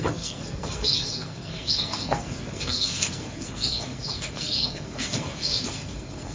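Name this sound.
bird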